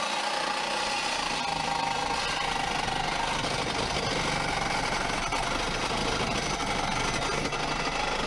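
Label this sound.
reciprocating saw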